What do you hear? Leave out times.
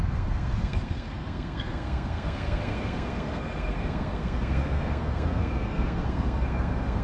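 Steady road traffic on a busy multi-lane city street: cars passing with engines running.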